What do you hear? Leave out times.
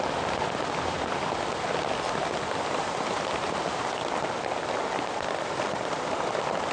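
Steady rain falling, a continuous hiss thick with the fine ticks of individual drops, unchanging throughout.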